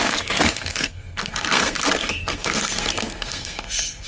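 Clear plastic packaging bag crinkling as a hand presses and shifts it, an irregular run of crackles with a sharper crackle about half a second in.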